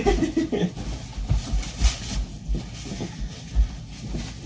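Footsteps thudding on the floor about every half second as a person spins in place, with a plastic trash-bag costume rustling.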